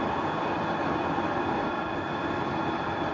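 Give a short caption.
Propane turkey-fryer burner running under a pot of water: a steady, even rush of flame noise.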